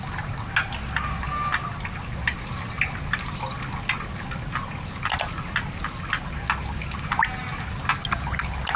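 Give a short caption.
Small, irregular splashes and drips of pond water around a hand held at the surface, churned by fish feeding eagerly at it.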